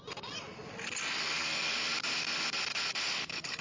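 A small motorbike engine buzzes loudly for about two seconds, starting suddenly about a second in and dropping away near the end, over chatter.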